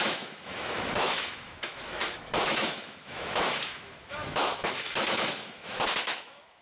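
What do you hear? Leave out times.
Browning Automatic Rifle firing short automatic bursts and single shots, each shot loud and sharp with an echo after it.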